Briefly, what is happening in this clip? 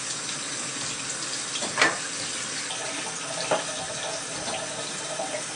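Kitchen tap running steadily into a stainless-steel sink as raw ducks are rinsed under it.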